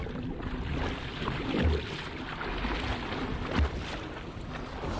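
Wind rushing over the microphone and water noise on a boat at sea, with two dull thumps about two and four seconds in.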